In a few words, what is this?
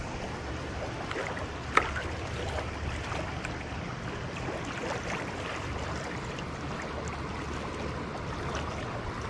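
river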